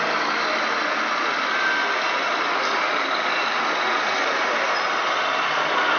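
Engine sound of a radio-controlled model Scania R500 heavy-haulage truck, played by its on-board sound module through a small speaker as it drives, over steady background noise. There is a short click about 2.5 seconds in.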